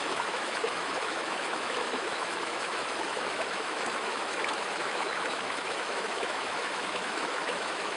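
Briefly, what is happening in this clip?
River water running over a stony bed: a steady, even rushing with no change in level.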